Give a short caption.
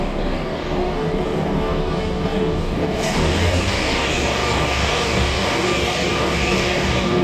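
Dairy milking plant machinery running steadily as a low hum with steady tones.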